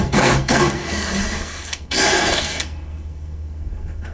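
Cordless drill-driver backing out sheet-metal screws from an air-conditioner chassis panel: three quick short runs in the first second, then one longer run about two seconds in.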